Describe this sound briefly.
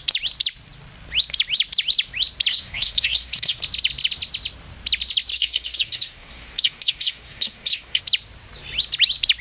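Bar-winged prinia (ciblek) singing in full voice.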